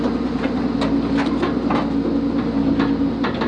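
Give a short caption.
Excavator's diesel engine running steadily under shifting load.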